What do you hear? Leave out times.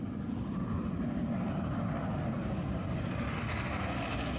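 Narrow-gauge railway coaches rolling past.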